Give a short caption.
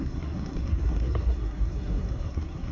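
Riding noise from a mountain eBike moving along a trail: a steady low rumble, with a few sharp clicks and rattles scattered through it. Insects trill faintly and steadily in the background.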